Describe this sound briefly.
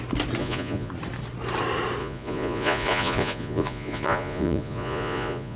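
Sticker sheets and planner pages being handled close up: rustling with several sharp clicks and taps.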